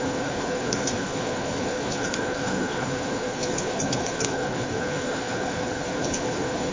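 Computer keyboard typing in a few short runs of keystrokes, with pauses between, over a steady electrical hum.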